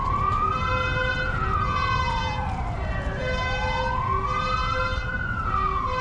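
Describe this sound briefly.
Emergency vehicle siren wailing.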